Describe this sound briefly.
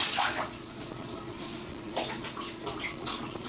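Water splashing in a bathtub as a Siberian husky puppy paws and thrashes in it, loud and continuous.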